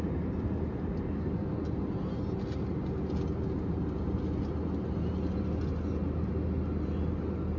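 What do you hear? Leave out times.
Steady cabin noise inside an Airbus A321-200 airliner: a constant low engine drone and airflow rush with a deep hum, unchanging throughout.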